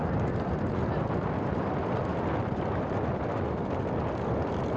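Loud, steady rush of wind and road noise from moving at racing speed alongside horse-drawn racing carts, with no single sound standing out.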